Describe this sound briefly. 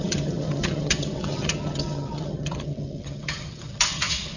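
Hospital gurney being pushed along a hard floor.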